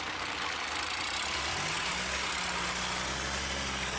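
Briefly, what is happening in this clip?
Long-tail boat engine running steadily.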